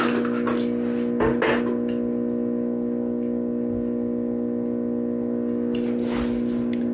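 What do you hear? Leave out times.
Small motorized display turntable running with a steady hum, with scattered light clicks and taps as a diecast toy truck turns and is handled on it.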